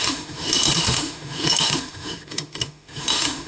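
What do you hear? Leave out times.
Automated stepper-motor dialer turning a safe combination lock's spindle back and forth.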